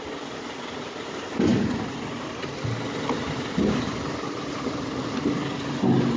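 Tools and parts knocking and clanking in a car's engine bay as a mechanic works on the coolant hose, with one sharp clank about one and a half seconds in and a few softer knocks later. A steady engine hum runs underneath.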